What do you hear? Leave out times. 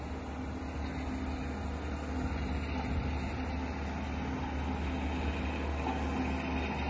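Dynapac single-drum soil compactor's diesel engine running at a steady, low drone as the roller drives over the gravel road base.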